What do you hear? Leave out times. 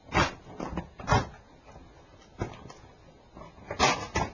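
A plastic cassette recorder being stomped and crushed under motocross boots: irregular cracks, crunches and creaks of breaking plastic and parts.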